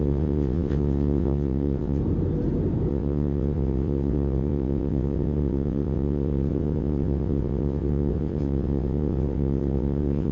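Steady low rumble of an Airbus A321neo's Pratt & Whitney PW1100G geared turbofans and rushing airflow, heard from inside the passenger cabin in flight.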